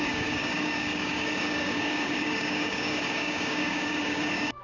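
A water-mill hydroelectric turbine set running: the vertical turbine shaft and belt-driven generator give a loud, steady mechanical noise with a constant whine. It cuts off suddenly near the end.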